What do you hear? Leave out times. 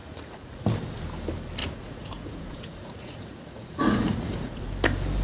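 Close-miked eating sounds: wet chewing and mouth clicks as fatty pork innards and rice are eaten by hand.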